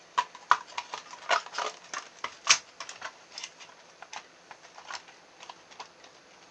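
Light plastic clicks and knocks from handling a toy RC car's hollow plastic body shell and chassis, irregular and scattered, with two sharper knocks about a half and two and a half seconds in.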